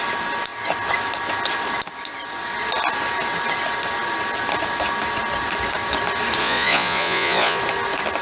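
Hands mushing and mixing rolled oats, chia seeds, peanut butter and honey in a glass bowl: irregular light crackles and clicks of the oats and fingers against the glass.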